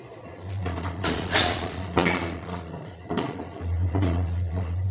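Water at a rolling boil in a steel pot, with eggs knocking against the pot in a few sharp clatters. A low steady hum comes in briefly about half a second in and again from just before four seconds.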